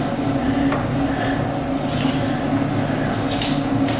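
A comb being pushed back through hair to tease it, giving a few faint scratchy rustles over a low steady hum.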